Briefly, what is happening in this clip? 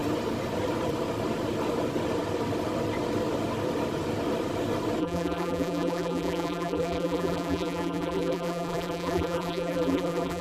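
Steady rumbling hiss of water boiling in the lower pot of a double boiler.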